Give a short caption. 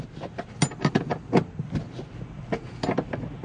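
Box-end combination wrench turning a seat-mounting bolt on the floor pan in short strokes.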